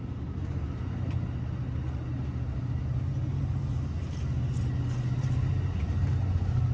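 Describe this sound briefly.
Amtrak California bilevel passenger train pulling out past the platform: a steady low rumble and hum of the moving train, slowly getting louder.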